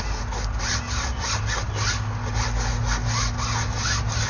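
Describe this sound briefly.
Water-fed pole brush head scrubbing back and forth across a wet window screen.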